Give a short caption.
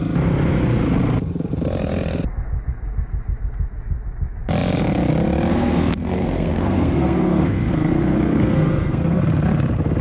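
Dirt bike engines running and revving hard, the pitch rising and falling with the throttle.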